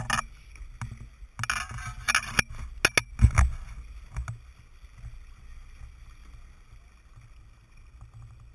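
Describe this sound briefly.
Water rushing along the hull of an International 14 skiff under sail, with wind on the camera.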